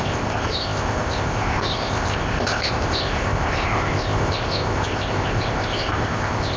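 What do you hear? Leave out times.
Knife whittling a wooden peg by hand: a few sharp clicks and soft cuts.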